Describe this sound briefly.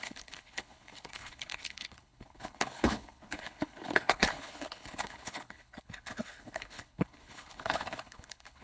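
Plastic wrapping and cardboard of a Topps Finest trading card box being torn open and handled, with scattered crackles and clicks.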